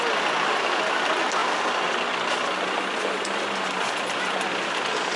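Steady noise of motor vehicles at a level crossing, with a low engine hum coming in about two seconds in.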